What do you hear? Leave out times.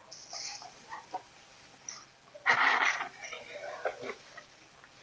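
Rustling of leafy seedlings being pulled apart and handled, with a few sharp clicks and knocks now and then from the plants and plastic net pots on the wooden table.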